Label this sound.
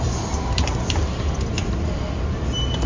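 clinks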